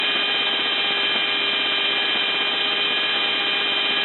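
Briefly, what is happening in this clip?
Steady electrical hum on an F-16's cockpit radio and intercom audio channel between transmissions: an even drone made of several fixed tones.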